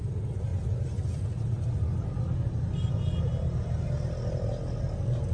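Steady low mechanical rumble of street background noise, with a brief faint high-pitched tone about two and a half seconds in.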